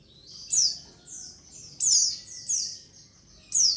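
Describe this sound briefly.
Female pleci (white-eye) calling noisily over and over.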